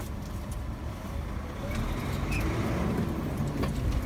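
Truck's diesel engine running in the cab while driving slowly in fifth gear, with road noise; the engine grows a little louder about halfway through. A single sharp click near the end.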